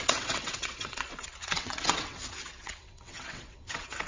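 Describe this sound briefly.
Uncooked rice poured from a packet into a greaseproof-paper-lined pastry case and spread by hand as baking weights for blind baking: a quick, irregular patter of grains with crinkling of the paper.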